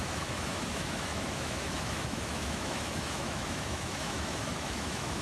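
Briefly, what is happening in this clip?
Swollen, muddy floodwater rushing in a river: a steady noise of fast-flowing water.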